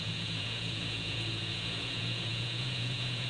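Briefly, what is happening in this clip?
Steady receiver hiss from the speaker of a Kenwood TM-261A 2 m FM transceiver, with a low hum under it. The antenna lead is held directly on the bandpass coil, and the noise shows the faulty receiver picking up with some sensitivity there.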